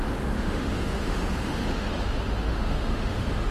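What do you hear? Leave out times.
Steady city street traffic noise heard from a moving bicycle.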